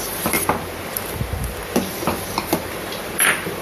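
Metal spoon stirring milk in a metal pot, clinking and scraping against the pot in irregular strokes, with one louder clink near the end.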